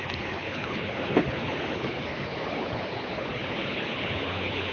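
Steady wash of breaking surf and wind on the beach, with one short sharp tap about one and a half seconds in.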